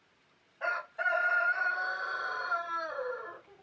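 A rooster crowing once, starting about a second in: a short first note, then a long held call that drops in pitch as it ends.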